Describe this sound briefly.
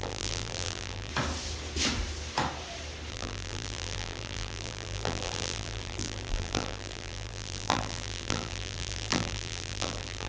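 Paint pad rubbing along drywall just under metal ceiling trim, which is held out from the wall with a drywall taping knife, with occasional light clicks from the trim and knife.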